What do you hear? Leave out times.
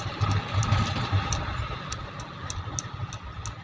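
Excavator diesel engine running with an uneven low rumble.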